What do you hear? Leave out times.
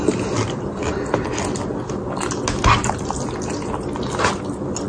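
A person chewing a mouthful of spaghetti carbonara, with wet mouth sounds and a few short sharp clicks and smacks scattered through, over a steady low hum.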